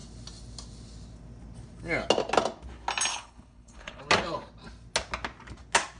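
A spoon scraping and knocking against a bowl as a salt and white pepper blend is emptied into a storage container. The sharp clinks come mostly in the second half.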